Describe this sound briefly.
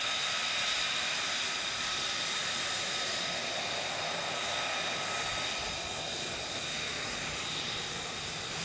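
RAF F-35B Lightning II's Pratt & Whitney F135 turbofan at taxi power: a loud, steady jet rush and whine with constant high-pitched tones.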